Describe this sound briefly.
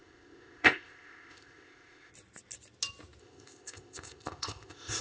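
A spatula knocking and scraping inside a glass blender jar while it stirs a crumbly date, almond and coconut mixture.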